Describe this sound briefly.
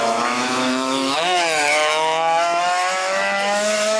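Rally car engine (a Peugeot 206 rally car) revving hard as it accelerates past at close range.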